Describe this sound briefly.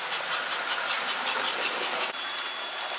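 Toy trains running on the layout's track: a steady whir with rapid, even clicking of wheels over the rails. It swells a little.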